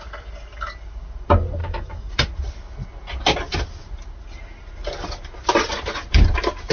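Household handling sounds in a small caravan kitchen: scattered clicks and knocks, a cabinet door opened with rustling, and one sharp thump a little before the end, the loudest sound. Then more rustling.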